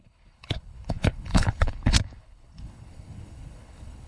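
A quick run of sharp clicks and knocks over about a second and a half, such as close handling noise, then a steady low rumble of wind on the microphone.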